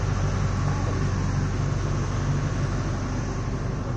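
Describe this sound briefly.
A 44 kVA diesel generator set running steadily: a loud, even engine drone with a low hum.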